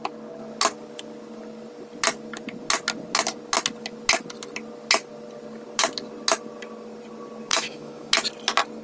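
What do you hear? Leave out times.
Pneumatic pin nailer firing a series of pins into the oak clock case, about twenty sharp shots at irregular spacing, several close together in places. A faint steady hum runs underneath.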